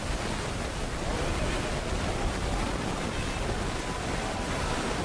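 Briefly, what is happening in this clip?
Steady rushing noise with no distinct events.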